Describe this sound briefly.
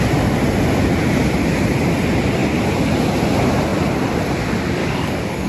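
Surf breaking and washing up a sandy beach, with wind buffeting the microphone: a steady rushing noise that swells and eases with the waves.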